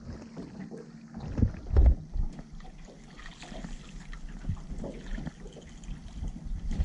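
Reeling in a small catfish from an aluminum jon boat: two low thumps about one and a half seconds in, then light clicking and rustling from the spinning reel and rod handling. It grows a little louder near the end as the fish is brought splashing to the surface beside the boat.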